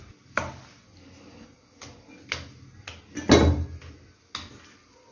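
A handful of short knocks and clatters of kitchen utensils being handled, about five in all, with the heaviest thud about three and a half seconds in.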